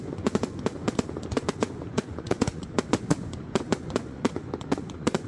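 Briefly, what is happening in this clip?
Fireworks display: a rapid, continuous barrage of bangs and crackles with no break.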